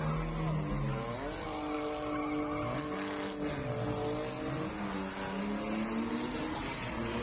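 BMW 3 Series drift cars at full throttle mid-drift, engine pitch rising and falling, with tyres spinning and squealing against the tarmac.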